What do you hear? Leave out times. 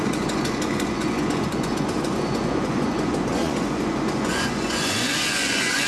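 A steady engine drone.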